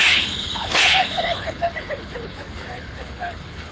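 Two sharp swishes about a second apart, like a whip or a stick cutting the air, followed by a fainter wavering, falling tone.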